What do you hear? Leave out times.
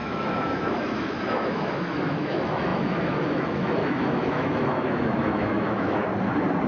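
Hawker Beechcraft 400A business jet's twin rear-mounted turbofans at takeoff power as it climbs away.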